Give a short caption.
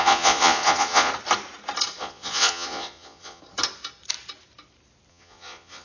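Metal clinks, rattles and sharp knocks from a rusty sheet-metal toy locomotive being handled and taken apart, its loose rods, pins and spoked wheels clattering. Several single sharp knocks come first.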